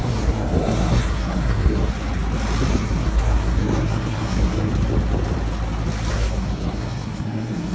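A running air-conditioning unit: a steady low compressor hum under the rushing air of the fan, with a brief louder surge of rushing noise just before the end.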